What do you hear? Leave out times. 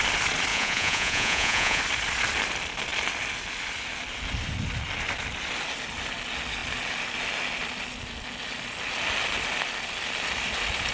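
Steady crackling, crunching noise of travel along a snow-packed, gritted road, with irregular low rumbles of wind on the microphone.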